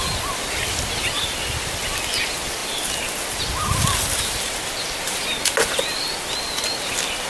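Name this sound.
birds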